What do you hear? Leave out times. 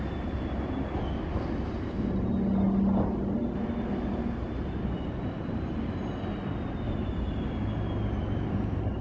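Hankai Tramway Mo 161-type tram No. 162 running on street track. It starts loud and fades as it draws away.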